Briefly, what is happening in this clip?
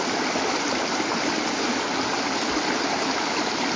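Shallow stream running over stones and a low sandbag barrier: a steady rush of water.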